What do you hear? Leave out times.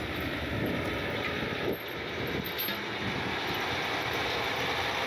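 Heavy truck's diesel engine running steadily close by.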